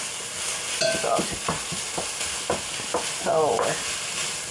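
Metal spoon clicking and scraping against a pot as spoonfuls of dumpling batter are dropped into boiling water, over a steady sizzle of sausage frying in a pan.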